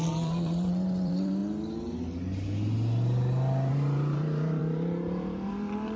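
Lamborghini Huracán 5.2-litre V10 engines accelerating past, their engine note climbing steadily in pitch. A second car's engine rises from low to high from about two seconds in.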